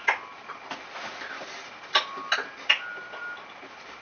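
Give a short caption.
Irregular light clicks and taps from a person signing.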